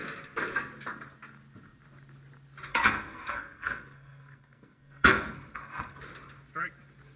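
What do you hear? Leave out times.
A steel forcing bar being struck to drive it into the gap of a forcible-entry door prop.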